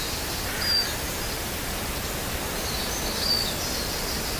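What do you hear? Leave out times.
Wind through a pine forest as a soft, steady rush, with small forest birds giving short, high chirps here and there.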